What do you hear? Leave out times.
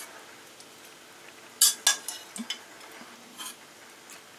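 Metal slotted spoon clinking against a glass jug and a ceramic bowl while soaked mushrooms are scooped out: scattered sharp clinks in small clusters.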